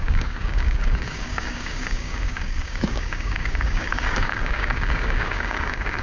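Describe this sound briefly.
Mountain bike tyres rolling and crackling over a dirt trail of loose, 'kitty litter' gravel, a continuous gritty crunch full of small ticks.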